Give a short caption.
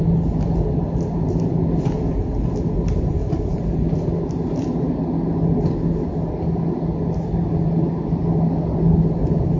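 Steady cabin drone of an aircraft in flight: engine and airflow noise with a constant low hum.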